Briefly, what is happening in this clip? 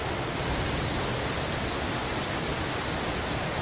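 Rain falling steadily, a dense even hiss that stays constant throughout.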